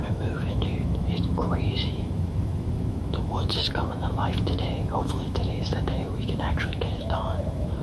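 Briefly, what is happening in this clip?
A man whispering in short, breathy phrases with pauses between them.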